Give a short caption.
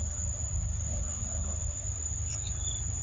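Insects chirring steadily with one high, even tone and a faint pulsing trill above it, over a low rumble. A few short high chirps come now and then.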